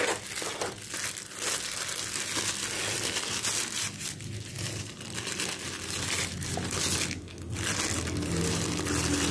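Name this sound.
wrapping paper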